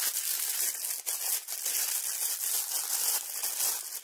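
Packaging of a trading-card starter pack crinkling and crackling as it is opened by hand: a dense, continuous run of sharp crackles.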